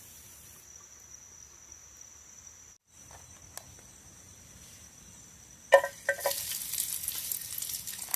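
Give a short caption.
Sliced garlic frying in oil in a small camping pot over a wood fire, sizzling loudly with a spoon clicking and scraping against the pot as it is stirred.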